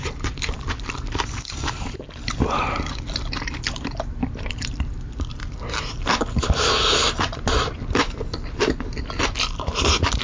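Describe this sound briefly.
Close-miked eating sounds: a person chewing spicy green onion kimchi and rice, with a steady run of wet mouth clicks and crackles.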